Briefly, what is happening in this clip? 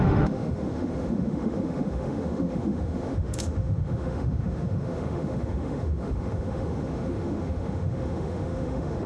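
Heavy wind rush and the steady high-rpm note of a Suzuki GSX-R150's single-cylinder engine running near top speed.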